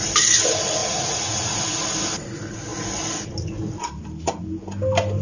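Water running from a chrome kitchen mixer tap for about three seconds, then shut off, followed by a few light clicks and knocks.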